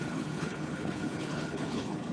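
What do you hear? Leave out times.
ADL Trident double-decker bus heard from inside the upper deck while under way: its engine runs steadily with a high whine that cuts in and out. Occasional knocks and rattles come from the body.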